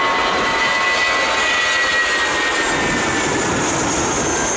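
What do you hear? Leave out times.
Airbus A320-232's IAE V2500 jet engines at takeoff power: loud engine noise with a high whine that drops a little in pitch as the aircraft passes.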